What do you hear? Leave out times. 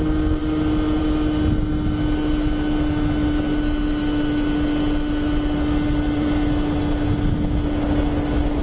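Rieju MRT 50cc two-stroke single, with its stock exhaust derestricted, running at steady high revs while cruising, over wind noise on the microphone.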